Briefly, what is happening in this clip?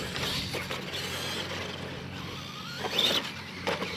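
Radio-controlled monster trucks racing on a dirt track: their motors whine, rising and falling in pitch over a steady low hum, with a few sharp thumps as the trucks hit and land off the ramps.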